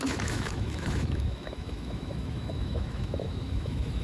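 Plastic trash bags rustling and crinkling as they are handled, in two short bursts within the first second and a half, over a steady low rumble.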